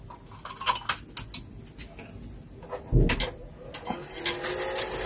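A few small clicks as an SD card is pushed into the Tronxy 3D printer's mainboard slot, then a heavy thump about three seconds in. Near the end the printer's cooling fans start up, rising in pitch as they spin up, with a steady hiss.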